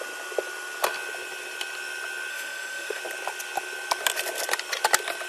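Combination microwave oven running: a quiet steady hum and hiss with a thin high whine, and scattered light clicks and ticks that come thicker about three and a half to four and a half seconds in.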